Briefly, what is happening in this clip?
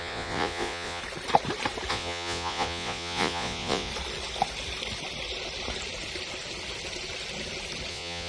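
A creek running with a steady rushing hiss.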